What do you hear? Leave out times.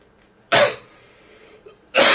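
A man coughing.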